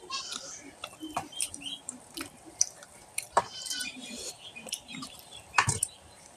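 Close-miked wet chewing and lip-smacking of a mouthful of mutton curry and rice, with sharp wet mouth clicks, loudest about three and a half and five and a half seconds in. Midway, fingers squish rice and curry together on a steel plate.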